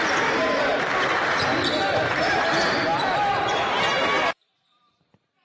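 Loud basketball court sound: a ball bouncing among many overlapping voices, cutting off suddenly near the end.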